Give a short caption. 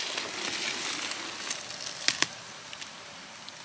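Dry grass and leaves rustling and crackling.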